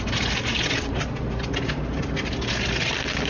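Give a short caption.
A small plastic seasoning sachet crinkling as it is shaken and squeezed to sprinkle out seaweed and sesame flakes.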